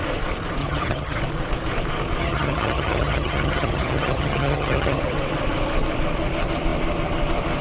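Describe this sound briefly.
Sewing machine running steadily, stitching a turned-under hem on the edge of a dress facing.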